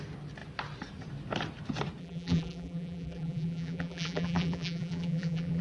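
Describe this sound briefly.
Sheets of paper crinkling and rustling as two kittens wrestle on them.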